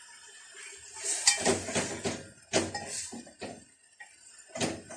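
Metal cooking pots and utensils clinking and clanking on a gas stove while kale stews: a few separate knocks and clinks, the first cluster about one and a half seconds in, more near the middle and just before the end.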